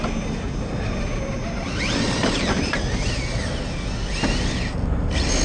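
Brushless motor and drivetrain of an RC rock crawler whining under load as it picks its way between rocks, the whine rising and falling in pitch with the throttle. A few sharp clicks and knocks of the tires and chassis against rock.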